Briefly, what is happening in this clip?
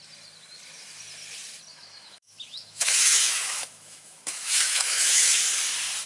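Steel hand trowel scraping and smoothing freshly poured wet concrete, in repeated strokes.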